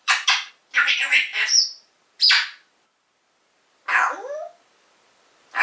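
African grey parrot calling in short bursts: squawks and speech-like chatter, five in all, the fourth ending in a rising whistled note.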